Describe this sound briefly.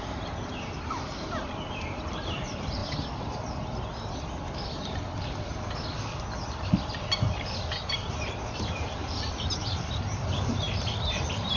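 A litter of six-week-old Thai Ridgeback puppies squeaking and yipping as they play.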